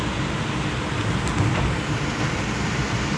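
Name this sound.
car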